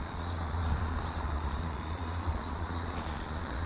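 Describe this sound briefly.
Steady outdoor background noise: a continuous low rumble with a hiss above it and no distinct events.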